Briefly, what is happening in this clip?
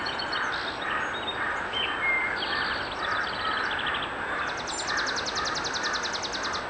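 Birds calling and singing in a dense dawn chorus, many short repeated notes overlapping, with occasional rapid higher trills.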